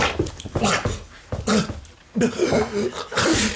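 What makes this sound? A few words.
breathing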